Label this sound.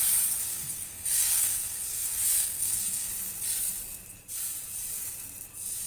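frying batter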